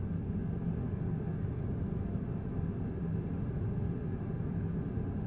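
Steady machine hum with an even whir, holding level without a break.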